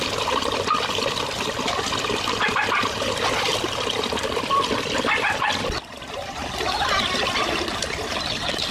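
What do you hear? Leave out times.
Water spilling from a filter box's outlet into a cement fish pond: a steady splashing trickle.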